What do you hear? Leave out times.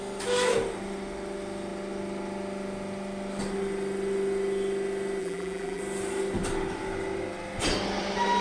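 Hydraulic waste-paper baling press running: its electric motor and hydraulic pump give a steady hum, broken by a few sharp metal knocks.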